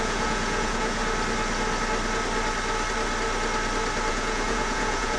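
Metal lathe running at a steady speed, its spindle and chuck turning with an even mechanical hum and a few steady high tones.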